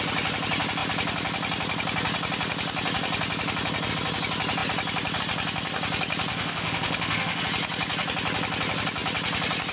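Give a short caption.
Circular sawmill blade driven by a Dongfeng diesel engine, ripping a board into 2 cm planks.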